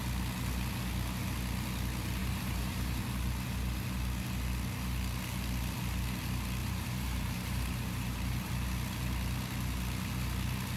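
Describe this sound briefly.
Avro Lancaster's Rolls-Royce Merlin V12 engines idling steadily with a low, fast throb, shortly after a cold start.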